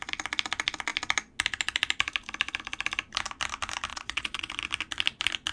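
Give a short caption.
Scarlet TKL custom mechanical keyboard, top-mounted with a full aluminium plate, Pewter switches lubed with GPL 105 oil and JTK keycaps, being typed on.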